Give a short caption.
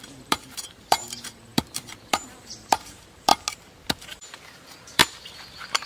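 A large knife cutting into the husk of a green coconut: rough shaving and scraping strokes first.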